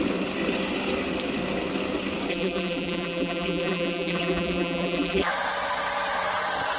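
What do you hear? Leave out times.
Hotsch rechargeable portable blender running, its small motor and blades churning a thick green smoothie in the bottle with a steady whirr.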